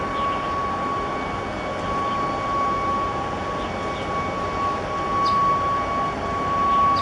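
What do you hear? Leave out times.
A steady, unchanging high whine with a fainter overtone, over a constant background hiss; a few faint short chirps come and go.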